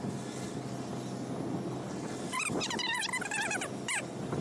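Steady hum of an FW450 H1 electric RC helicopter's motor and rotor just after it has been brought down. About two and a half seconds in, a louder burst of high, warbling chirps runs for about a second and a half, with one more short chirp near the end.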